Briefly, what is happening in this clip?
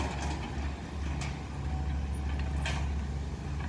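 Hydraulic excavator's diesel engine running steadily under load as it swings and digs in a muddy trench, with scattered clanks and scrapes.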